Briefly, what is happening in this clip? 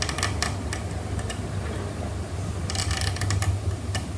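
A hand tool scratching along a plastic model car body in three short bursts of fine, rapid ticks, over a steady low hum.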